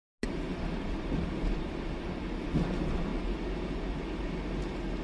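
Road and engine noise inside a moving car: a steady low rumble that cuts in abruptly about half a second in, after a moment of total silence.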